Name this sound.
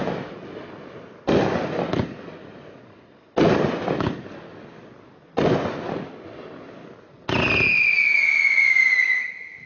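fireworks cake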